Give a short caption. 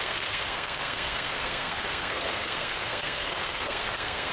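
Steady rain falling at a hut window: an even hiss with scattered faint ticks of single drops.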